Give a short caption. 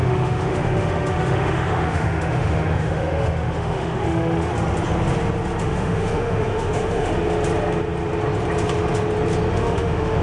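Scania/Alexander Dennis Enviro400 double-decker bus heard from inside the lower saloon while running at speed: a steady diesel engine drone over road noise. The engine note steps and glides in pitch a few times as the bus changes speed, with a faint whine above it and light rattles from the interior.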